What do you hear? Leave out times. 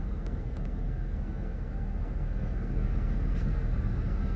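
Car running, heard from inside the cabin: a steady low rumble of engine and road noise.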